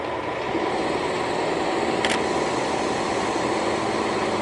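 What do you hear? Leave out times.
Diesel engine of a DR class 112 (V 100) diesel-hydraulic locomotive running steadily.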